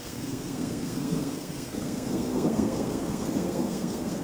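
Rolling thunder over steady rain: a low rumble swells about half a second in, peaks around the middle and eases off toward the end, with the hiss of rain underneath throughout.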